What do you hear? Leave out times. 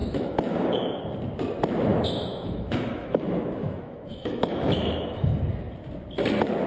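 Squash rally.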